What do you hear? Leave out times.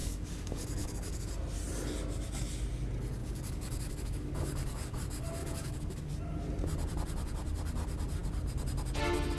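Pencil scratching on drawing paper as lines are sketched.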